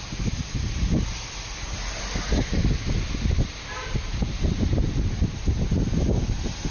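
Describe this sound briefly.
A car driving: road and engine rumble heard from inside the moving car.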